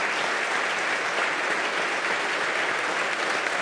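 A large audience applauding: steady, dense clapping with no let-up.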